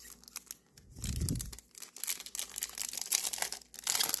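Crinkling and rustling of a foil trading-card booster pack wrapper being handled, with a dull thump about a second in.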